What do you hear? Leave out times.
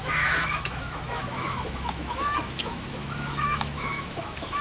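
Chickens clucking.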